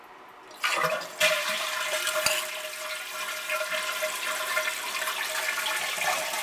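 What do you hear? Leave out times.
Crane Galaxy toilet tank flushing.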